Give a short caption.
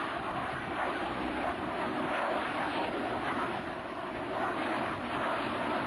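F/A-18F Super Hornet's twin turbofans and F4U Corsair's piston engine heard together as the two aircraft fly in formation: a steady rushing engine noise that swells and eases slightly, with no distinct tones.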